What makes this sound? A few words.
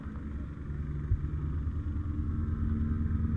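engine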